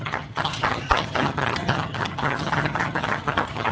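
An irregular clatter of taps and knocks, several a second, with a low rumble underneath, as people get up from a table and move about.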